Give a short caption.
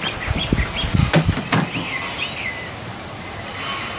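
Backyard ambience with small birds chirping on and off, over scattered light rustles and clicks.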